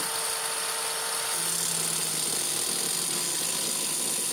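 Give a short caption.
Handheld angle grinder spinning up and grinding into square steel tubing, a steady high whine with a hard grinding hiss.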